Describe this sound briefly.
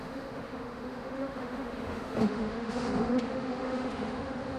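A large honeybee swarm buzzing loudly in a steady, wavering drone, disturbed as the bees are scraped off foil roof insulation into a tray, with a few light scrapes and knocks.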